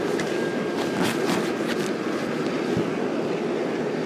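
Steady whirring of a Christmas inflatable's blower fan close to the microphone, with a few brief rustles and clicks between about one and two seconds in.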